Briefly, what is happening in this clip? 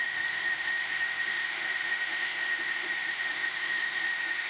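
Sawmill band saw cutting lengthwise through a log: a loud, steady hiss with a high whine.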